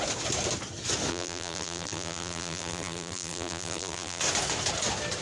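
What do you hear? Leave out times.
Giribaz pigeons cooing, with wingbeats and many short sharp clicks of beaks pecking grain from a wooden feed trough.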